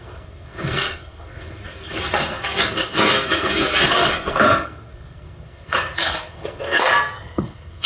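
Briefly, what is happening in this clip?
Metal wrenches clinking and clattering as they are handled against each other and the brake hardware.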